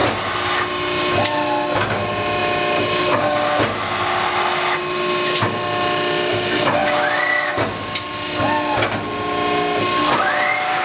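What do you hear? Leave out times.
Cincinnati 135-ton hydraulic press brake running under power.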